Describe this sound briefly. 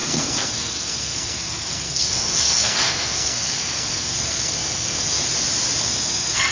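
Water spraying from a hose onto a fire engine's body.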